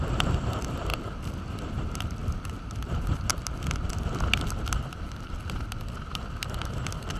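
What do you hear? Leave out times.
Storm wind gusting hard on the microphone over breaking surf.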